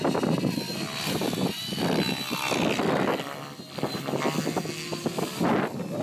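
Synergy E5 Stretch electric RC helicopter on a 12-cell pack, its 695 mm rotor blades whooshing in loud surges as it flies aerobatic passes. A thin whine rises and falls in pitch through the swoops.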